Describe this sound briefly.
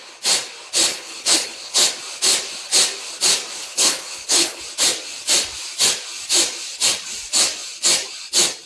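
Kapalabhati breathing.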